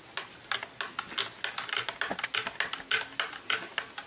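Metal spoon clinking against the inside of a glass tumbler while stirring wood apple pulp into water, quick uneven clinks several times a second.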